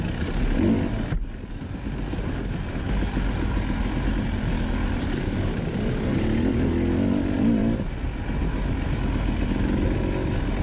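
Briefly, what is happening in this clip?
Two-stroke enduro dirt bike engine running under load on a trail ride, its note rising and falling as the throttle is worked on and off.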